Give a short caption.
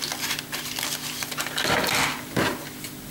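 Buttons being put back into their container: small scattered clicks and rustling.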